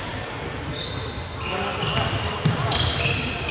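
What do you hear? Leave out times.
Basketball game on a hardwood gym floor: the ball bouncing as it is dribbled, repeated short high-pitched sneaker squeaks, and indistinct player voices.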